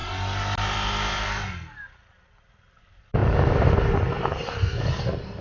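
Motor scooter engine running for about two seconds, its pitch dropping as it eases off, then a short lull. About three seconds in, loud wind buffeting the microphone with the scooter's engine humming underneath as it rides along the road.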